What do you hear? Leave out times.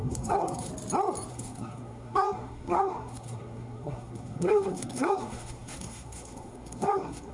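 Hound barks in play.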